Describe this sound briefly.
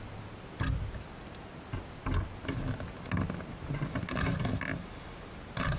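Handling noise: rustling and irregular bumps and knocks as a cord weave is shifted and a foot is repositioned.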